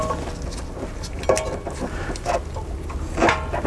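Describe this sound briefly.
Steel-backed brake pad clinking and scraping against the rear caliper carrier and its slider clips as it is worked into place, a scattering of short metallic clicks, a few of them ringing briefly, over a low steady rumble.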